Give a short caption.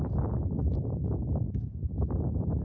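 Wind buffeting the microphone, a loud continuous low rumble.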